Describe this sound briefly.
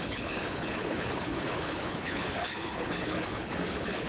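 Freight train cars (covered hoppers, tank cars, a boxcar) rolling past at a grade crossing: a steady clatter of steel wheels over the rail joints and crossing, with high wheel squeal now and then.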